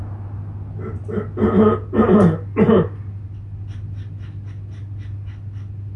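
A man's voice making four quick, non-word vocal sounds over a steady low hum. A run of light clicks follows at about five a second: typing on a laptop keyboard.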